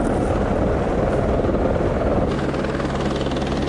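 Helicopter flying overhead, its rotor beating steadily; about two and a half seconds in, a steady low hum joins.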